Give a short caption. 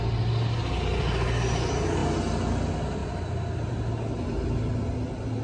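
Arriva passenger train running past along a station platform.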